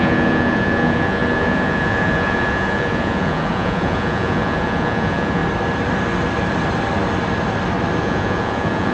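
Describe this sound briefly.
Pratt & Whitney Canada PT6 turboprop of a Cessna 208B Grand Caravan EX taxiing.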